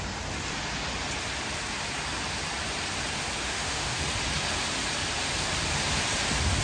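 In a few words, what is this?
rain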